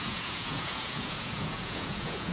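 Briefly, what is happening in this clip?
Lancashire and Yorkshire Railway steam locomotive passing close with a loud hiss of escaping steam.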